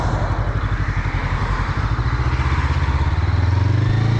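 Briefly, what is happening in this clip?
Honda CB500F parallel-twin engine running on the road, its note climbing in pitch several times as the bike accelerates up through the gears, with wind rush over the camera mic.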